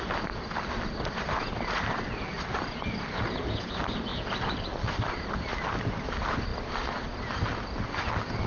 Meersburg - Deisendorf - Salem - A day in the wild Bodensee
A sound walk from the city sounds recorded in Meersburg, the choir was recorded in the Basilik of Birnau and the nature noises were recorded in the forest around Deisendorf, Salem and Illmensee, recorded and edited By Maxime Quardon